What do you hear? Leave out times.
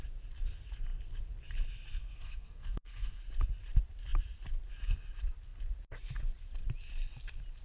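A runner's footfalls beating along a trail path at a running pace, under heavy low wind rumble and handling noise on a hand-held action camera's microphone.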